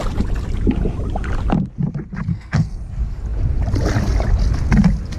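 Water splashing and sloshing around a kayak under a steady rumble of wind on the microphone, with a sharp knock a little over two and a half seconds in and a thump about two seconds later.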